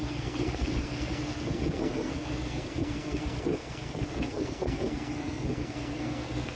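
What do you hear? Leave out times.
Boat motor running steadily with a low drone, with water washing past the hull and wind gusting on the microphone.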